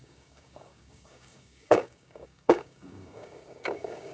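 Hard plastic toy truck parts knocking as a thin metal axle with wheels is fitted into the chassis: two sharp knocks a little under a second apart, a fainter one about a second later, then a low rubbing of handling near the end.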